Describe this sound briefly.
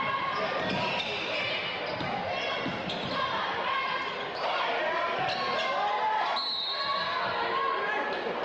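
A basketball bouncing on a hardwood gym floor during play, among voices of players and spectators that echo through a large gym.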